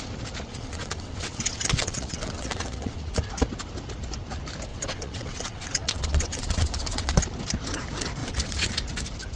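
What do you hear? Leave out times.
Scattered knocks, taps and rustling as rubber sound-deadening foam sheets are handled, laid onto a steel vehicle floor pan and pressed down by hand, over a low steady background rumble.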